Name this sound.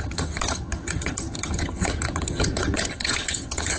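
plastic wrap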